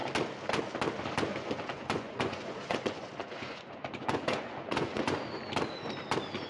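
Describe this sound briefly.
Dense, continuous fireworks: constant bangs and crackles from many rockets and firecrackers going off across a city, with overhead shells bursting.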